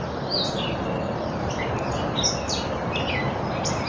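Small birds chirping and twittering in quick, short calls, over a steady background rush of outdoor noise.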